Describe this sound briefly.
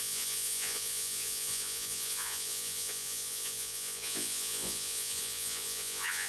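Chicken feet sizzling in a large pot over a gas burner, with a steady low hum. After a short quieter break, chopped ginger, garlic, onion and chilli start to sizzle loudly in hot oil in an aluminium pressure cooker.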